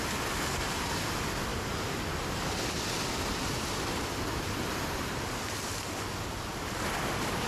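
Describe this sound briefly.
Sea waves surging and washing against a rocky shore, with wind buffeting the microphone.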